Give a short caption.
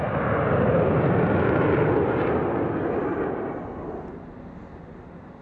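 Yakovlev Yak-130 jet trainer's twin turbofan engines as the jet manoeuvres through its display.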